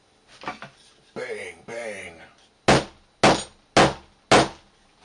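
Hammer blows setting a rivet in a leather sheath on a metal anvil: four sharp, ringing strikes about half a second apart, then a fifth slightly lighter one a little later.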